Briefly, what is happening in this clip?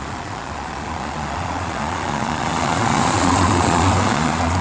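A 2014 Ford Fiesta ST, with its 1.6-litre turbocharged four-cylinder engine, drives past.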